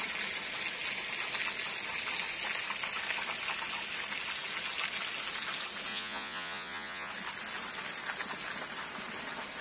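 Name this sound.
rain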